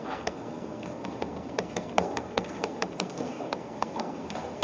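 Light, irregular clicks and taps of a pen stylus on a tablet as words are handwritten, several a second, over faint room noise.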